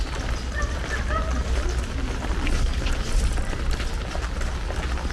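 Walking in light rain: footsteps on a wet dirt path, scattered small taps of raindrops and a few faint bird chirps over a steady low rumble.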